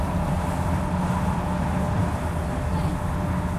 interior train underground metro subway enters station, bridge, cutting, tunnel
moving, above-ground, overground, subway, tunnel, travel, railway-bridge, rail-bridge, travelling, metro, cutting, light-rail, train, tube, station, interior, field-recording, underground